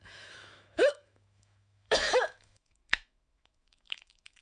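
Voice-acted choking and coughing, of someone with something stuck in the throat being squeezed free: a breathy wheeze, a short grunt about a second in, then a loud hacking cough about two seconds in. A sharp click follows soon after.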